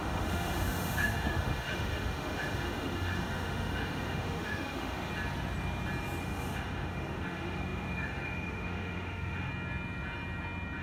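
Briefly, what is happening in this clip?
TriMet WES diesel railcar rolling through a street grade crossing.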